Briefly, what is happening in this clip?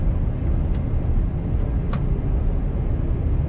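Airbus A320 flight-deck noise as the airliner rolls along the ground just after landing: a steady low rumble of the engines and airframe, with a few light clicks.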